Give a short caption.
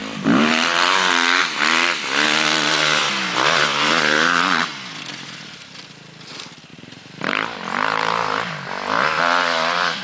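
Husqvarna TXC 250 dirt bike engine revving hard as it is ridden around a motocross track, its pitch climbing and dropping again and again through gear changes. It grows louder and fainter as the bike comes nearer and moves away.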